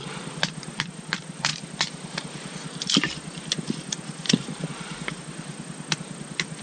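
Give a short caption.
Hatchet splitting dry, knotty wood into kindling.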